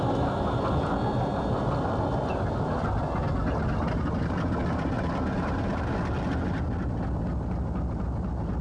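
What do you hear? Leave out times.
Diesel locomotive rumbling, fading steadily away.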